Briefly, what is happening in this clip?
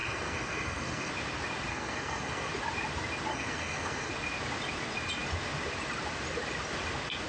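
Steady hiss of rain.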